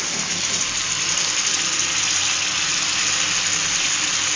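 Freshly added chopped tomatoes sizzling steadily in hot oil and fried chilli powder and masala in a kadai. The sizzle grows a little in the first second, then holds even.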